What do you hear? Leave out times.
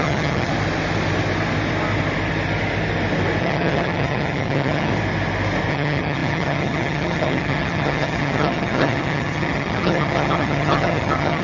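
Truck-mounted borewell drilling rig running with its air compressor while it drills.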